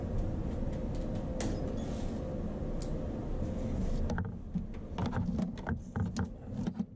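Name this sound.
socket wrench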